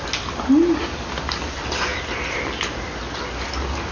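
A person eating gives a short closed-mouth "mm" that rises then falls in pitch a little under a second in, amid faint clicks of a spoon and chopsticks on dishes.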